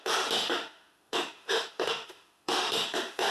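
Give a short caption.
Metal tap plates on tap shoes striking a wooden floor.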